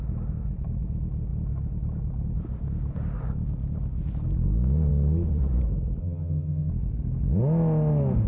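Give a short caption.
Small motorcycle's engine running under way, its pitch rising and falling as the throttle is opened and closed.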